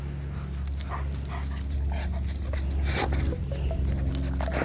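A German Shepherd dog heard close by: short faint sounds every half second or so and a louder noisy burst about three seconds in, over a steady low hum.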